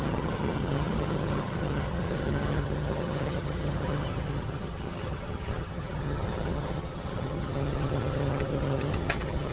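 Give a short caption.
Diesel engines of a crawler excavator and articulated dump trucks running at work: a steady deep engine drone.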